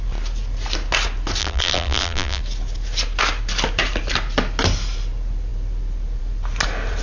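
A deck of tarot cards being shuffled by hand: a run of quick, irregular card snaps and flicks that stops about two-thirds of the way through, with one more tap shortly before the end.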